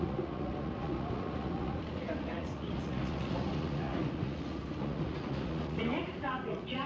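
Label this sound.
subway train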